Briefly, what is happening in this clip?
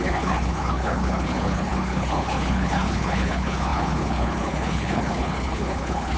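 A steady low motor drone runs throughout, with indistinct chatter of people over it.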